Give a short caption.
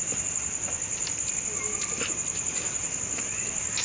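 Crickets chirring steadily: one continuous, high, rapidly pulsing trill, with scattered small clicks and taps over it.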